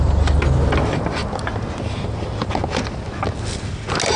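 Clicks and knocks from a loaded bicycle and the gear on its rear rack being handled. Near the end comes a sharp metallic clank that rings briefly. A low steady hum stops about a second in.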